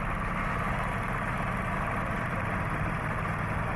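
An engine running steadily at an even speed, with a low, fast, even pulsing.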